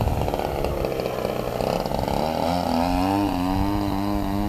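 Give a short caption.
Engine of a radio-controlled Edge 540 aerobatic model plane in flight.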